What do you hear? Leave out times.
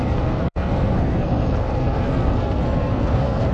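Winged dirt kart's single-cylinder engine at racing speed, heard from onboard.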